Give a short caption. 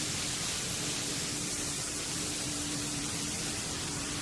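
HDPE pipe shredding and washing line running: a loud, steady rushing noise from the machinery.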